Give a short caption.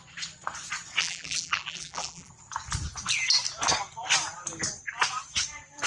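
Macaques scuffling and moving through dry leaves and roots close by, a string of short rustles and clicks.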